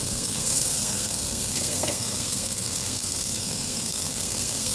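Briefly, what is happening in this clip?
Food sizzling steadily on a hot cast-iron cauldron lid, with a few faint ticks.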